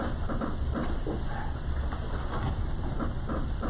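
Steady low rumble of room noise, with about ten light clicks and knocks scattered through it from things being handled on the desks.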